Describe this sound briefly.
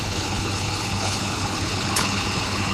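Double-die paper plate making machine running: a steady motor hum with three sharp clacks as the dies press.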